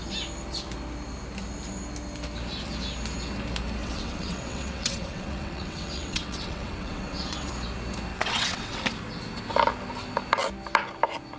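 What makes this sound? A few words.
knife chopping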